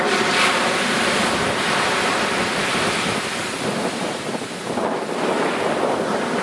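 Surf washing against shoreline rocks, with wind buffeting the microphone. The rush of noise swells sharply right at the start and stays loud throughout.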